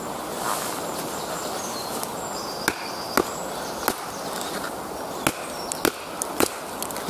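Wooden baton striking the spine of a Fallkniven Idun knife, batoning the blade down through a short upright stick: about six sharp knocks at uneven intervals, with a few lighter taps among them. The sound cuts off suddenly near the end.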